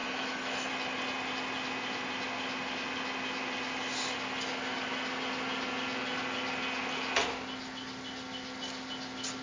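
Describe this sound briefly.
Clausing Colchester 21-inch lathe's geared headstock running with a steady gear whine. Three sharp clunks, the first two the loudest, come as the selector levers are shifted, and the whine's higher tones change after the clunks.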